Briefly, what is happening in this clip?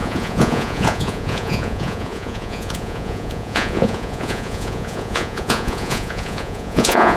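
Thin dry twigs rustling and crackling against each other and the tabletop as they are bent and woven by hand into a wreath. Irregular clicks run throughout, with a few sharper cracks.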